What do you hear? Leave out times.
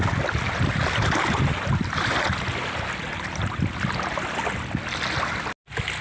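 Small freshwater waves lapping and washing up a sandy reservoir shore, with wind gusting on the microphone.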